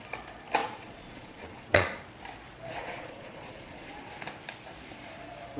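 Scissors snipping a paper packet open, two sharp snips about a second apart, followed by faint rustling of paper as the wrapping is opened out.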